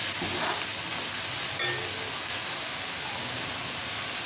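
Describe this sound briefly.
Vegetables and turmeric sizzling in hot oil in a metal kadhai, stirred with a perforated metal spatula. The spatula scrapes and clinks against the pan now and then.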